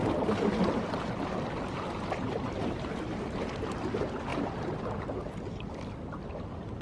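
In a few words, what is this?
waves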